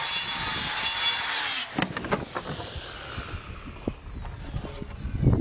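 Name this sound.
circular saw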